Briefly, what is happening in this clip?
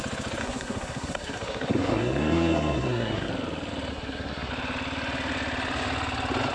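2018 KTM 500 EXC-F single-cylinder four-stroke dirt bike engine running at low revs while ridden slowly.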